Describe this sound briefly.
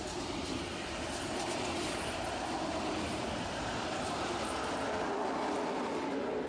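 Loco-hauled S-Bahn push-pull train of x-Wagen coaches passing close at speed, led by its control car.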